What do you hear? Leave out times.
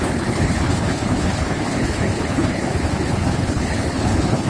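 Waterfall pouring down a rock face, a loud, steady, unbroken rush of falling water.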